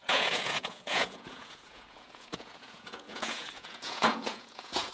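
Kolon Sport Budumak wood-burning stove being lifted out of its padded carry bag and carried: rustling of the bag, clinks and knocks of the metal stove, and crunching steps on gravel.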